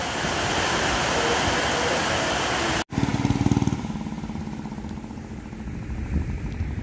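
Heavy tropical downpour pouring steadily onto flooded paving and water, cut off abruptly almost three seconds in. It is followed by a quieter low rumble with a faint steady hum.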